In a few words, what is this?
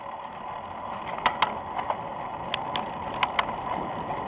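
bicycle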